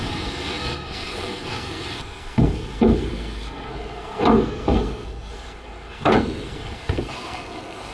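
Cutting torch hissing steadily, then stopping about one and a half seconds in; after that, about six sharp metal knocks and clanks as the cut sheet metal of an old truck's front end is pried and pulled loose with a pry bar.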